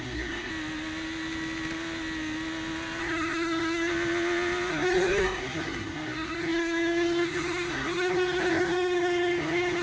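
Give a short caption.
Motorcycle engine running under load on a race track, with wind rush over the screen.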